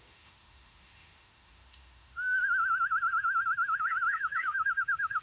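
A loud whistle that warbles rapidly up and down in pitch, about eight wobbles a second, starting about two seconds in.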